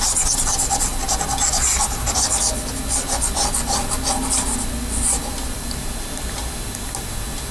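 Stylus tip rubbing and scratching on a tablet screen in quick, repeated strokes as handwriting is erased, thinning out after about five seconds, over a low steady hum.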